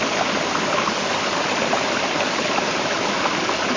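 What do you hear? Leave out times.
Mountain river flowing steadily over stones, an even, unbroken rush of water.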